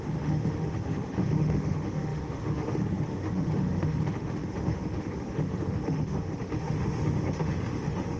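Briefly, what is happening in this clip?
Heavy rain pouring down steadily, an even unbroken rush.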